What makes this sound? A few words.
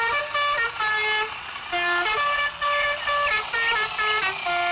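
horn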